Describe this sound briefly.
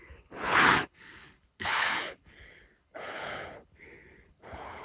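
A person breathing close to the microphone.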